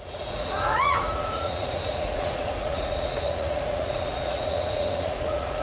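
Asian koel giving one short call about a second in, its note rising and then falling. A steady high-pitched drone runs underneath.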